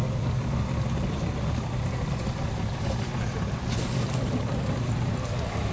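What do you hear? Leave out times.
Boat engine running with a steady low drone, with wind buffeting the microphone.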